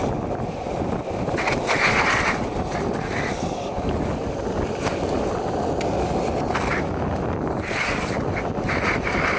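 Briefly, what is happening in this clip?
Inline skate wheels rolling over rough asphalt.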